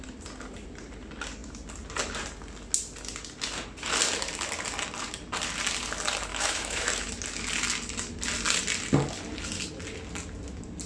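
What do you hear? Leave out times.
Plastic zipper storage bag crinkling as hands seal its zip track and press the air out of it.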